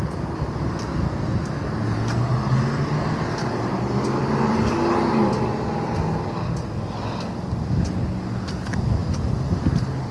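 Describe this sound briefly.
Road traffic passing on a multi-lane road.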